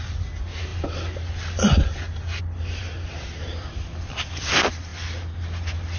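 Two short knocks about three seconds apart over a steady low hum: handling noise from a hand and camera working around a car's front drive axle and suspension. The first knock is a dull thump and the second is sharper.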